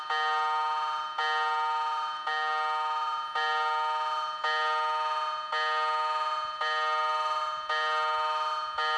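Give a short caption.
A level crossing warning bell rings continuously, its metal gong struck over and over in an even rhythm. It warns that a train is approaching.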